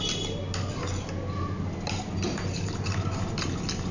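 Steel spoon stirring cornflour into cold milk in a stainless steel bowl, clinking and scraping against the bowl at irregular intervals, over a low steady hum.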